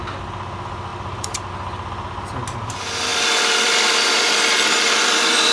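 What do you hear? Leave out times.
Metal lathe turning a steel truck transmission input shaft.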